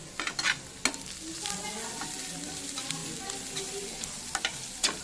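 Diced vegetables (carrots, peas, capsicum and onion) frying in oil in a pan with a steady sizzle, while a spatula stirs them, scraping and clicking against the pan several times.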